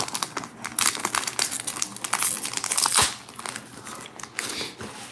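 A foil Pokémon card booster pack being torn open by hand, the wrapper crinkling in a string of small crackles, with one sharper rip about three seconds in.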